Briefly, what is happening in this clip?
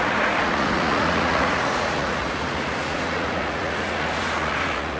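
Steady road traffic noise from a multi-lane road, with a tram running toward the listener on its track.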